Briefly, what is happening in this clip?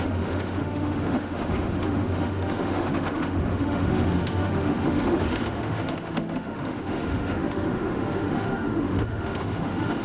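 Caterpillar hydraulic excavator's diesel engine running under load as its grapple tears into a wood-framed building, with wood splintering and debris crashing down in many sharp cracks over a steady rumble.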